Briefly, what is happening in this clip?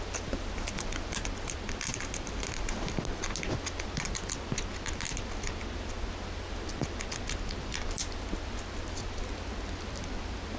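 Eurasian red squirrel gnawing a pecan shell with its teeth: scattered sharp crackling clicks, some in quick runs.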